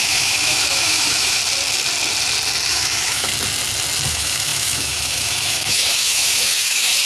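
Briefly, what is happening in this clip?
Mashed ridge gourd paste frying and sizzling in hot oil in a metal kadai, stirred with a spatula that scrapes and clicks against the pan now and then. Its water has cooked off and the paste is nearly done.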